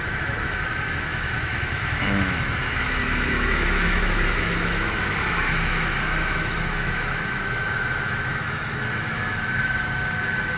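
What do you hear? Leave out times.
Large-format inkjet printer running: a steady hum with several thin, high whining tones.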